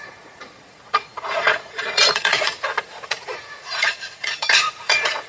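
Irregular metal clinks and knocks from a chop saw's head and fittings being handled while its bevel angle is set.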